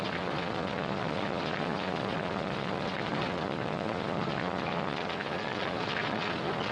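Loud, steady mechanical drone with a continuous clatter of wood, like a machine tearing at a house while boards and laths break and fall.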